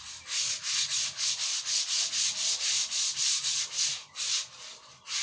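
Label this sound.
sandpaper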